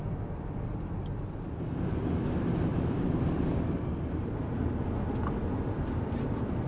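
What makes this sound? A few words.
car interior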